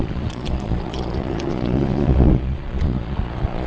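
Strong wind blowing on the microphone with a steady low rumble, over choppy water sloshing and splashing right at the lens, with a few small splashes in the first couple of seconds.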